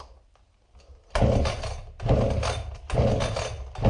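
Sachs-Dolmar 112 two-stroke chainsaw being pull-started, the engine turning over without catching. Four pulls on the recoil starter come about once a second, after a quieter first second.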